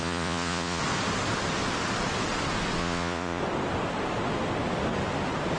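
Strong, fast-flowing muddy floodwater rushing down a narrow creek channel: a steady rushing of water. The highest hiss thins out a little past halfway.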